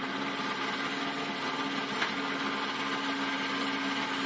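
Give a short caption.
Doosan mini excavator's diesel engine running steadily under load with a constant whine, as its boom and hydraulics lever the machine upright on a truck bed. Faint scattered clicks and knocks sound over it.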